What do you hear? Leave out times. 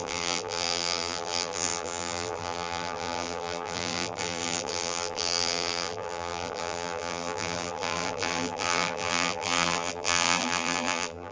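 Hand turning tool cutting a spinning wooden blank on a lathe: a continuous scraping rasp as shavings come off, broken by many brief gaps.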